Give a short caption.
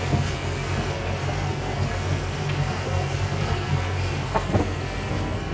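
Motorboat underway: a steady engine drone with the rush of wind and water past the hull.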